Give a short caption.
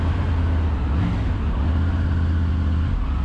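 Triumph Tiger adventure motorcycle's three-cylinder engine running steadily under way, heard from the rider's helmet with wind and road noise.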